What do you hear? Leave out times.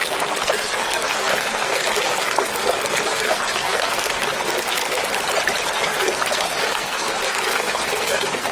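Steady rushing of flowing water, like a stream, even and unbroken throughout, thin and hissy with no deep rumble.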